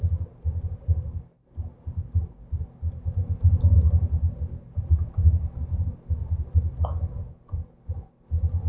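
Computer keyboard typing: a fast, irregular run of key strokes that come through as dull low thumps, in short bursts with brief pauses, as a password is entered twice.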